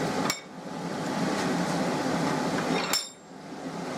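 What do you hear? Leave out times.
Hand hammer blows on a tool held against red-hot steel clamped in a bench vise.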